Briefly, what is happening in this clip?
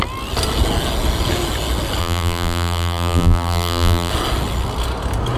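A BMX bike ridden through a concrete skatepark bowl: wind buffets the handlebar-mounted camera's microphone and the tyres roll on concrete.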